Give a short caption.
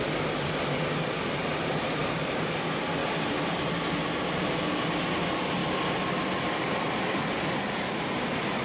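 Multiple-unit train running into the station and close past.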